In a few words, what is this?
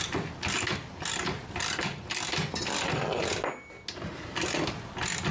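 ratchet wrench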